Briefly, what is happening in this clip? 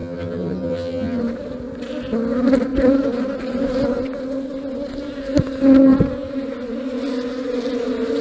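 A honeybee colony buzzing loud and steady at close range inside a hollow oak trunk that has just been cut open and smoked. Occasional sharp taps and knocks cut through the hum.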